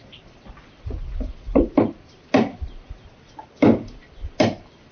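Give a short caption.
Wood being chopped with a machete.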